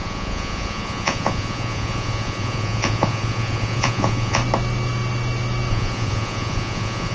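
Keys on a CNC controller's membrane keypad being pressed: four presses, each a faint double click of press and release, spaced a second or two apart. A steady low hum sits underneath.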